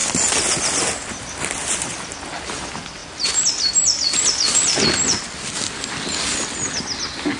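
Footsteps and rustling in dry leaf litter and twigs, busiest in the first second. Partway through, a bird sings a run of about six quick, high, downward-sliding notes, with a few more shortly after.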